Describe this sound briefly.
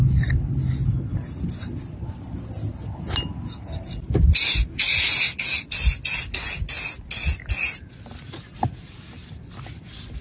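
Trigger spray bottle squirting water onto a blackened steel axe head.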